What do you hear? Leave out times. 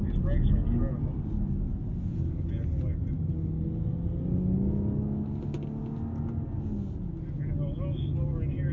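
BMW X4 M40i's turbocharged 3.0-litre inline-six heard from inside the cabin under hard driving in manual mode.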